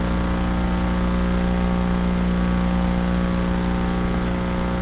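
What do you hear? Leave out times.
Steady electrical mains hum with a faint even hiss underneath, unchanging throughout.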